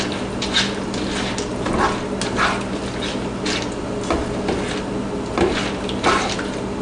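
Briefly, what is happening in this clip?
Black plastic slotted spatula stirring ground beef and pasta through milk and water in a non-stick frying pan: irregular scrapes and taps against the pan as the liquid is moved around.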